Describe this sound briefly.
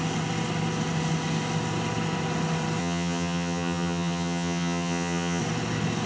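Heavy diesel farm machinery running steadily: a loud engine hum with fainter steady higher tones.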